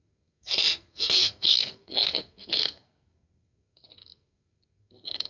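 A quick run of five short crunching, rustling sounds in the first half, then a few fainter ones near the end.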